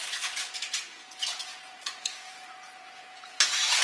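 Aluminium foil crinkling and crackling as it is handled and unwrapped, becoming much louder and denser near the end.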